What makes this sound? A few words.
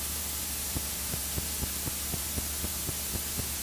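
electrical hum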